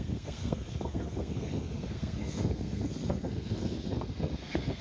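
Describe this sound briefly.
Boeing Chinook tandem-rotor helicopter in display flight, its two rotors giving a fast, continuous beat.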